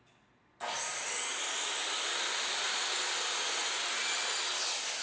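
Ridgid 10-inch miter saw starting up about half a second in with a rising whine, its blade cutting through a board at full speed. Near the end the trigger is released and the motor spins down in a falling whine.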